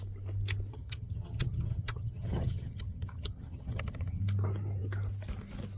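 Footsteps and brushing through grass and brush, heard as scattered sharp clicks and rustles, over a steady low hum and a constant high-pitched whine.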